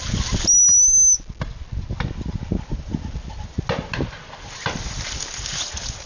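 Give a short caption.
Footsteps crunching through dry grass and stubble.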